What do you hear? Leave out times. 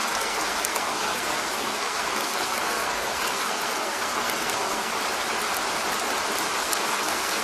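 Steady rain, an even hiss of falling water with no rise or fall.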